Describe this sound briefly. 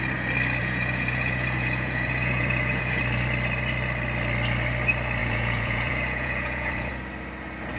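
Komatsu bulldozer's diesel engine running steadily, with a steady high whine over it and scattered knocks from the machine working.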